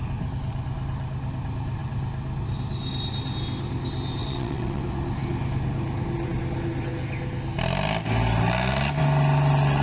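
John Deere 5036D tractor's diesel engine idling steadily, then revved up about eight seconds in and held at a louder, higher speed near the end.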